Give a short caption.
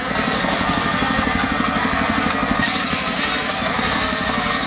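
Stationary single-cylinder diesel engine running a belt-driven circular saw as it rips sengon logs into square beams. The engine and blade noise is continuous and changes abruptly several times.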